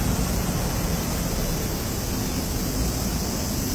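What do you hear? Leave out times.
Steady outdoor background noise.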